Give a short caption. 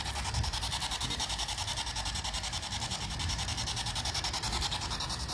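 Spirit box sweeping through radio stations.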